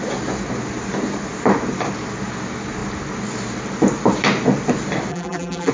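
A bulldog gnawing a deer antler: hard clicks and knocks of teeth on antler and of the antler against the wooden floor. One sharp knock comes about one and a half seconds in, then a quick run of clicks around four to five seconds.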